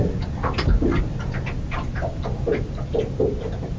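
Fishing reel's clicker ticking faintly and unevenly, a few clicks a second, as a catfish takes line on a bite.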